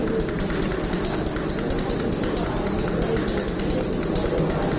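Dense, irregular clicking over a low steady rumble.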